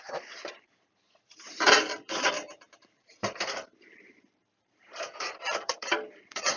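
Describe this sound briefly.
Sheet-metal chassis and shield cover of a Fluke 8810A bench multimeter being handled: irregular scraping and clattering of metal parts as the cover is lifted off the circuit board.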